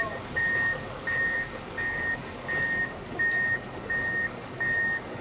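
Vehicle reversing alarm beeping steadily, a single-pitched beep repeating about three times every two seconds, as a vehicle backs down a boat launch ramp.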